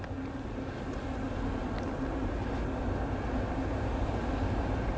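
Distant EMD GP40-series diesel locomotive leading an approaching commuter train: a low rumble with a steady engine hum, slowly growing louder.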